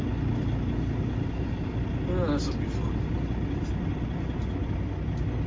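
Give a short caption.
Semi truck's diesel engine idling steadily, heard from inside the cab as a continuous low rumble.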